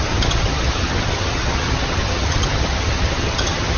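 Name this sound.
computer mouse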